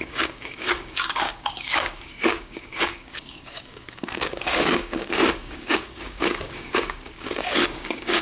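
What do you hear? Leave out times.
Close-miked biting and chewing of humidifier freezer frost.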